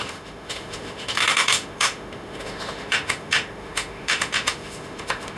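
Wooden model-kit parts clicking and clacking as they are handled and pushed together by hand: a quick cluster of clacks a little under one and a half seconds in, one sharp click just after, then scattered single clicks.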